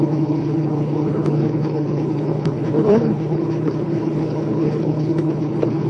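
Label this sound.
bees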